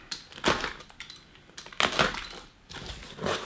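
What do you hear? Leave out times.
Utility knife slitting the packing tape along a cardboard box in several short scratchy strokes.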